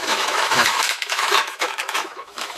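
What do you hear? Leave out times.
Inflated 260 latex twisting balloons rubbing and crinkling against each other and against the hands as a balloon car is handled and turned over, in irregular scratchy strokes.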